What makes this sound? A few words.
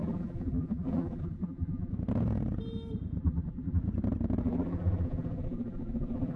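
motorcycle engine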